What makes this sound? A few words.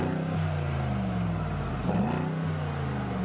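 car exhaust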